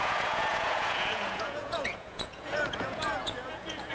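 Arena crowd noise after a made basket, dying down over the first second and a half. Then a basketball is dribbled on the hardwood court: a series of sharp separate bounces.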